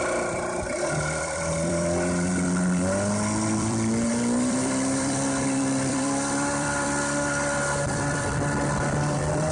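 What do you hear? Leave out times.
Evinrude 3 hp two-stroke outboard motor running under way.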